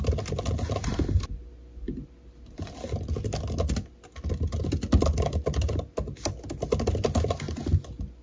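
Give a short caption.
Fast typing on a MacBook Air laptop keyboard.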